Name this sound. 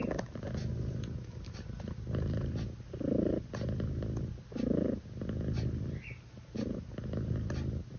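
cat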